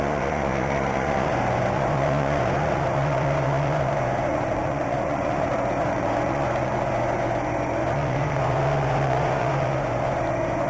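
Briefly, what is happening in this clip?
1972 Ski-Doo TNT 440 snowmobile's two-stroke twin-cylinder engine running under way, loud and steady, its engine note shifting several times as the throttle changes.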